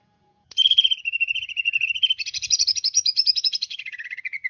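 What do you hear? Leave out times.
Cucak ijo (green leafbird) singing.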